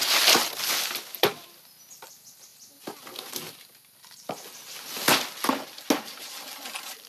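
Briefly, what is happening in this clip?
Fan-palm fronds being chopped from a tree: sharp chop strikes and the dry rustling of the big leaves as they come down, in several loud bursts.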